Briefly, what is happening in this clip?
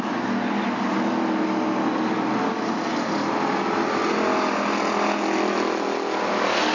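A field of dirt-track street stock race cars running under racing power, a continuous engine noise whose pitch rises and falls several times as cars go by.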